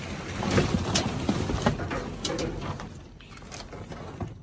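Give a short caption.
Cardboard boxes and plastic packaging rustling and crinkling as trash is rummaged through by hand.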